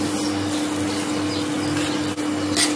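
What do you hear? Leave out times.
Metal spatula scraping and clicking against a metal cake tin while spreading mousse.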